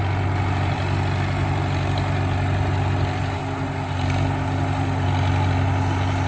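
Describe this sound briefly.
1941 Farmall H tractor's four-cylinder engine running steadily while the tractor is driven slowly across the grass.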